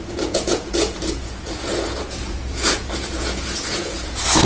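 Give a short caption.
Shoelaces being threaded and pulled through the eyelets of an Air Jordan Legacy 312 Low sneaker: faint rustles and small ticks of lace against leather.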